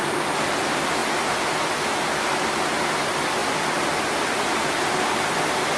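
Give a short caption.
Steady sound of rain, an even hiss that does not change.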